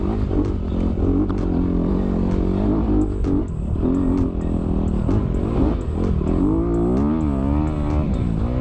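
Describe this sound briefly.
Honda CRF250 dirt bike's four-stroke single-cylinder engine running under load, revving up and down over and over.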